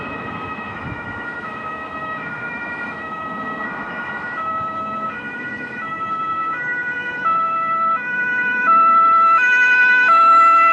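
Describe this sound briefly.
German two-tone sirens (Martinshorn) of emergency vehicles on a call, several sounding at once at different pitches, each alternating between two notes.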